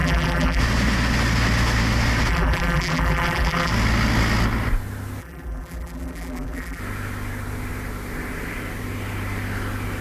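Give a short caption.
A motor vehicle's engine running steadily.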